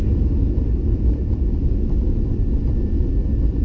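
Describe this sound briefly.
Boeing 737-800 cabin noise during the takeoff roll: its CFM56-7B engines at takeoff power make a loud, steady low rumble. A faint steady high whine runs over it.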